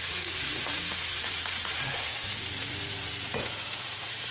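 Stir-fry vegetables and chicken sizzling in a frying pan as they are tossed with wooden utensils so that they just wilt, with a few light clicks of wood on the pan and a louder knock about three and a half seconds in.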